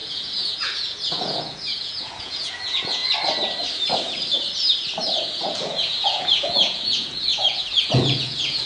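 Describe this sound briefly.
A brood of chicks peeping constantly in rapid, short, high falling notes, while a hen clucks in a low repeated run.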